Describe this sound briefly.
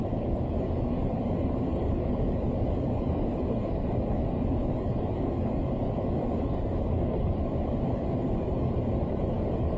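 Steady, loud low rumble of a vehicle engine running at idle, with no change in pitch.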